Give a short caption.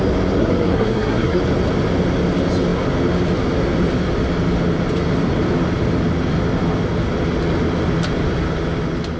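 ATR turboprop engines and propellers heard from inside the cockpit, running steadily as a drone with a low propeller hum while the aircraft rolls along the runway after landing.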